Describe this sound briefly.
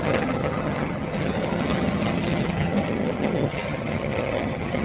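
Wet pedestrian street in the rain.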